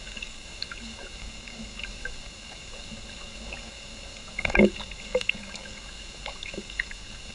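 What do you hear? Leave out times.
Solo canoe being paddled.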